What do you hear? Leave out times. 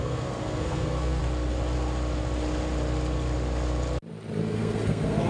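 Small boat's outboard motor running steadily under way, with wind and water noise.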